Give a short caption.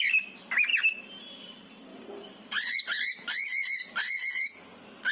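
Pied male cockatiel calling for its partner.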